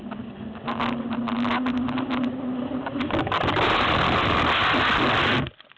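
Wind and snow rushing loudly over a body-worn camera's microphone as the rider crashes at speed on a ski slope, with several knocks and bumps as the camera tumbles through the snow. The noise cuts off suddenly near the end as the camera comes to rest, buried in snow.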